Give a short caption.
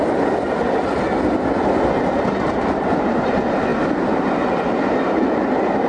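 Steam-hauled passenger train behind LMS Jubilee Class 4-6-0 No. 45699 Galatea passing close at speed, its coach wheels clattering over the rail joints.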